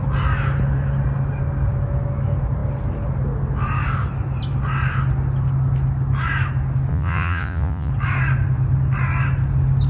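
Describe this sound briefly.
A crow cawing repeatedly.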